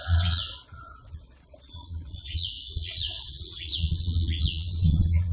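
A bird singing a run of short, high, falling whistled notes, once at the start and again from about two and a half seconds in. Bursts of low rumbling noise come and go underneath.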